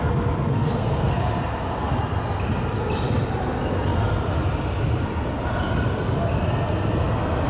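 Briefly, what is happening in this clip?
Basketball game in a gym: a ball bouncing on the court amid a steady din of voices, with many short high squeaks.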